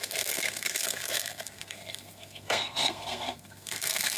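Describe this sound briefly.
A Funko Soda collectible can being opened: sharp metal clicks and clinks as the can's lid is worked off.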